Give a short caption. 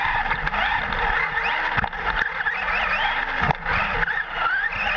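Traxxas Slash 4x4 electric RC truck driving hard, heard from a camera mounted on it: the motor and geartrain whine rises and falls with the throttle over a steady clatter of knocks from the chassis on bumps and landings.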